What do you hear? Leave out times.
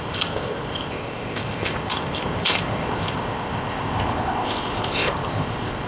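Close-up sounds of a person eating king crab: wet chewing and biting with many sharp clicks and cracks as the crab leg shell is handled and pulled apart.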